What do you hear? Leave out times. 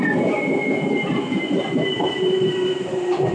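Seibu 2000-series electric commuter train running: rumble and clatter of wheels on rail, with a thin high whine that slides slowly lower in pitch over a steadier lower tone.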